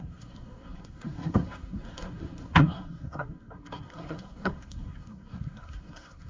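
Knocks and bumps on a small fishing boat over a steady low rush of water and wind, with one loud thump about two and a half seconds in.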